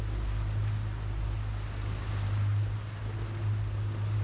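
Outboard motor running steadily under way, a constant low hum, with the rush of water and wind around the moving boat.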